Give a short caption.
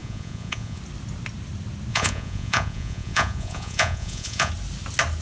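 A screwdriver being tapped into a spin-on oil filter canister to punch a drain hole.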